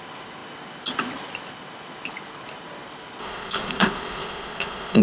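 Computer mouse clicking: several short, sharp clicks at uneven intervals, the loudest just before the end, over near silence.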